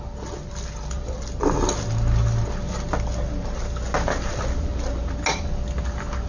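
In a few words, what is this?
eating utensils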